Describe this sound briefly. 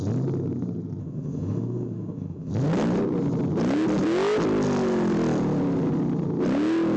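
A 2005 Mustang GT's 4.6-litre V8, fitted with a Hot Rod Cams camshaft and an SLP Loudmouth exhaust, idling at its thumping cam idle from the rear exhaust.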